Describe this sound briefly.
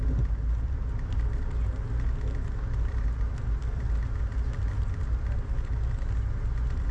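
Inside a moving Amtrak passenger train car: a steady deep rumble of the train running along the track at speed.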